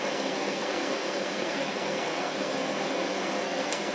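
Steady, even hum and rush with faint steady tones and no separate events.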